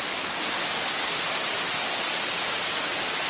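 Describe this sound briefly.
Steady, even hiss of falling water, unchanging throughout.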